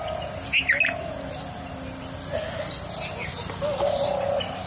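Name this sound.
birds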